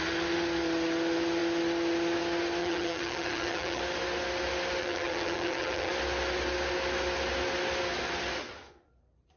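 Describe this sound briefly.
Personal bullet-style blender running steadily, its motor whirring as it blends chopped ginger.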